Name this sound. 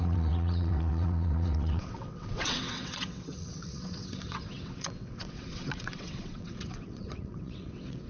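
boat motor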